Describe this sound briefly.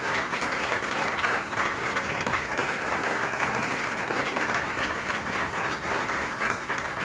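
A small audience of a couple of dozen people applauding steadily, many hands clapping at once.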